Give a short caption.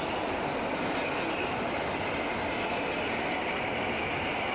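Steady high whine of a radio-controlled model tractor's drive and gears while it pulls a box-blade leveller through loose soil, over a constant noisy din.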